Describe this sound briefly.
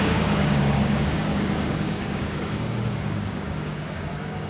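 A car driving past.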